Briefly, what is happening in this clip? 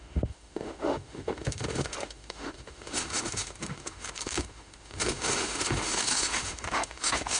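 Tissue paper stuffing inside a handbag rustling and crinkling in irregular bursts as a hand works inside the bag, with a few sharp clicks in between.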